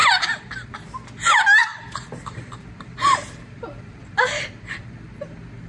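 Several short, high-pitched vocal squeals, each sliding steeply down in pitch, spaced about a second apart.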